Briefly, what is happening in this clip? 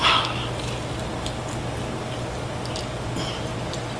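A person eating a sauce-covered fried chicken drumstick by hand: a handful of short, wet chewing smacks and clicks, scattered over a steady low hum.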